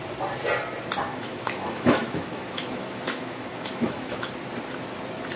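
Close-miked mouth sounds of a person chewing food with the mouth closed: irregular wet clicks and smacks, the strongest a little after one and a half seconds in.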